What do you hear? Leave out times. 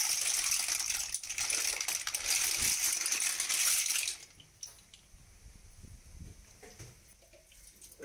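Boiled clams and their cooking water tipped out of an aluminium pot onto a banana leaf.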